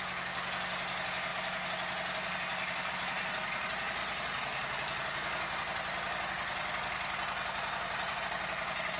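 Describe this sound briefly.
2018 Harley-Davidson Street Glide's Milwaukee-Eight V-twin, fitted with a Vance & Hines exhaust, idling steadily just after start-up.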